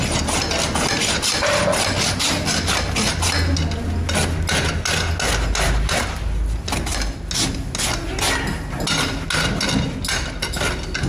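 Farrier's hoof rasp filing a horse's hoof: a run of short, scraping rasp strokes, several a second, with a brief lull in the middle.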